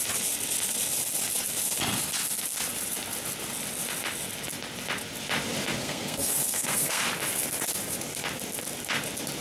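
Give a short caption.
Ground fountain firework burning.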